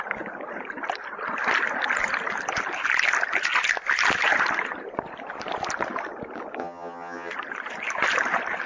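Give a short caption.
Aquarium water bubbling and gurgling in uneven swells, with small splashes, from the air line of a sponge filter breaking at the surface.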